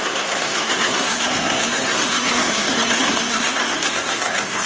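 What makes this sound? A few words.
lathe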